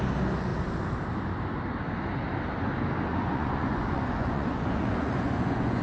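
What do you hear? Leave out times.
Steady outdoor noise of wind on the microphone and road traffic, mixed with the distant sound of an approaching Airbus A330 airliner on landing approach, its Rolls-Royce Trent engines slowly getting louder.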